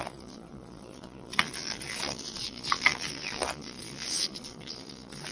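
Paper pages of a spiral-bound planner being turned and handled: several short rustles and swishes of paper a second or so apart.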